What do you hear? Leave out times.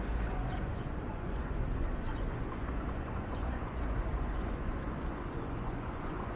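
City street traffic: vehicles running past on a busy downtown street, a steady low rumble with no single loud event standing out.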